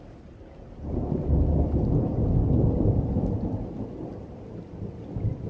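Steady rain with a long rumble of thunder that swells about half a second in and slowly dies away.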